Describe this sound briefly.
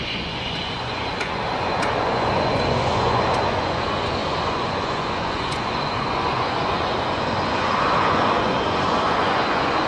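F-15 fighter jet's twin turbofan engines running as it taxis, a steady jet rush with a faint high whine above it, swelling and easing a few times.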